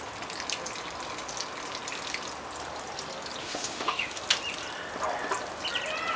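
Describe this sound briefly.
A brood of ducklings peeping: many short, high calls throughout, with a few louder, longer peeps now and then.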